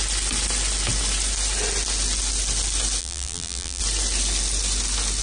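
Chicken boti pieces sizzling in oil in a frying pan: a steady, even hiss with a few faint clicks.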